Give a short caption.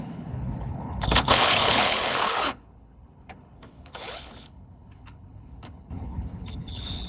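Cordless power driver with a socket extension running in several short whirring bursts, spinning out the screws that hold the bumper cover.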